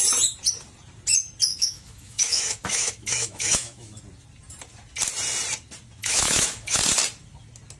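Cordless drill-driver with a socket running the clutch-cover bolts into a Honda CB150R engine, in about a dozen short trigger bursts.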